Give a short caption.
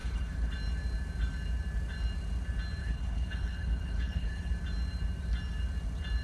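CSX GE Evolution-series (GEVO) diesel locomotive running close by.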